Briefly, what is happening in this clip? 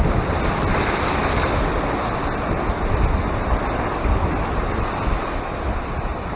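Small sea waves washing onto a stony shore, with wind buffeting the microphone in a steady low rumble.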